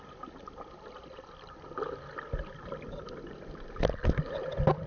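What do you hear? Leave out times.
Muffled underwater sloshing and gurgling of shallow sea water, heard through an action camera's waterproof housing. A few sharp knocks or clicks stand out.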